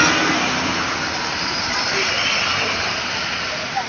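Fire engine and fire-service van engines running as they drive past, heard as steady engine and road noise that eases slightly after the first half second.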